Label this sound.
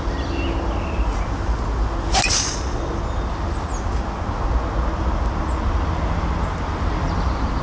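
golf club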